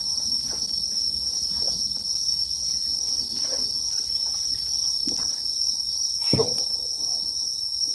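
Crickets trilling in one steady high continuous tone, with scattered faint taps and one sharper knock about six and a half seconds in.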